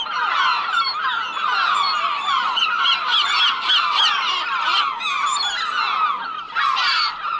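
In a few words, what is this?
seagull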